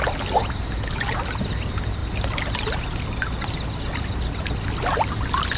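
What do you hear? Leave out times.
Small waves of a lake lapping against a rocky shoreline: a steady low rumble with soft scattered splashes, and a faint high pulsing chirp underneath.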